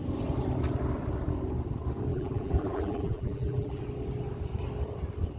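A steady engine drone holding one pitch over a low rumble; the drone stops at the end.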